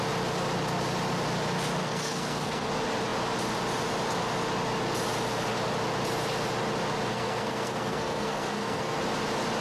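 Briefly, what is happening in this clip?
Factory machinery running.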